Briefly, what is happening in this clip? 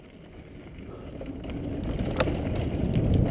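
Mountain bike descending a dirt trail: a dense low rumble of wind on the microphone and tyres on dirt, with scattered clicks and rattles from the bike.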